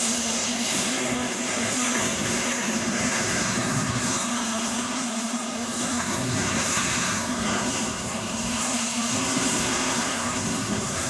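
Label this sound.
engine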